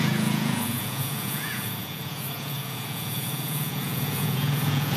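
Gas-welding torch flame burning steadily against the steel of a scooter's front mudguard clamp: a continuous hiss over a low rumble.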